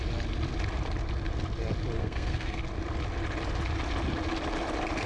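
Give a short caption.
Wind buffeting the microphone and tyres rolling over a gravel road as a mountain bike descends fast downhill: a loud, steady rumble with a constant drone running through it.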